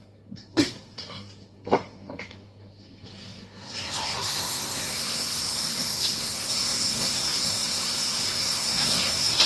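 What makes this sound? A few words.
water tap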